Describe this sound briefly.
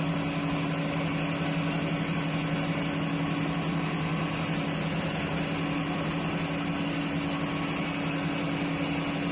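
Heavy diesel engine of a large hydraulic excavator running steadily with a deep, even hum.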